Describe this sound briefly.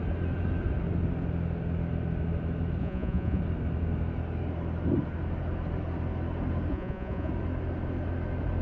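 Motorbike engine running steadily at cruising speed, with road and wind noise, heard from the rider's handlebars.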